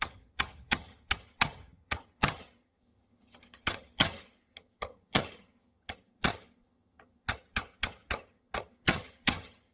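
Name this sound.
winch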